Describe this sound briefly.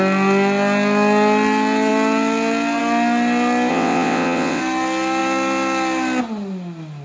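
Honda K24 2.4-litre four-cylinder, built naturally aspirated and high-compression and swapped into a Toyota MR2 Spyder, making a full-throttle chassis-dyno pull.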